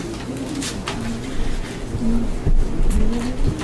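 Sparse, quiet opening of a jazz trio number: low double bass notes that slide in pitch, a few soft low thuds in the second half, and light ticks on the cymbals.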